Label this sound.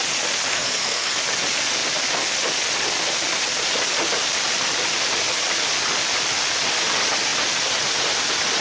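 hailstorm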